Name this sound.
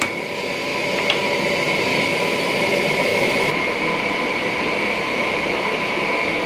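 hammer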